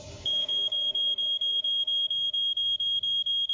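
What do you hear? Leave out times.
Smoke alarm sounding.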